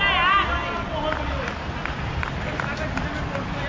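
A short, loud shout with a wavering pitch, followed by fainter voices of players calling across an open cricket ground.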